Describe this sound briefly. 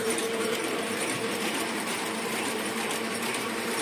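Hamada 600 offset printing press.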